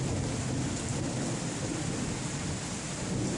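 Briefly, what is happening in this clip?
Steady rain with rolling thunder.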